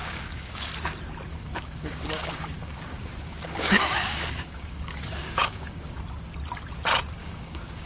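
A boxer dog swimming in calm sea, with light water sloshing and one louder splash about three and a half seconds in as the dog reaches the man in the water.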